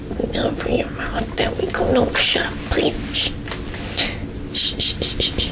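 Soft close-microphone whispering in short breathy hisses, several in quick succession near the end, with a few faint clicks.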